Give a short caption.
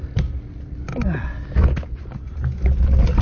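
Mountain bike rolling over a rocky trail: tyres on rock and the bike's chain and frame rattling in irregular quick knocks.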